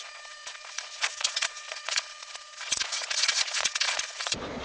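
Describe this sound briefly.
A rotary cutter rolling through card along a steel ruler on a cutting mat.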